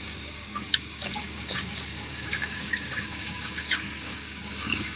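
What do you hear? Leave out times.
Kitchen tap running steadily as electric whisk beaters are rinsed under it, with a few light clicks.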